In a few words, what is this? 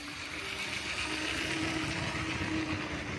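toy train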